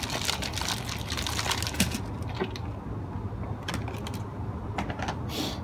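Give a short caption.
Bird seed pouring through a plastic funnel into a plastic 2-liter bottle.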